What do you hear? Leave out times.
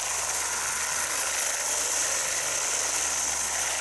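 BK117 C-2 twin-turboshaft helicopter lifting off from a hover and climbing away, engines and rotors running steadily at take-off power.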